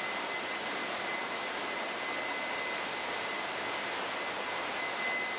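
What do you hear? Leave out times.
Loud, steady machinery noise of a running ship's engine room, a dense even hiss with a steady high-pitched whine running through it.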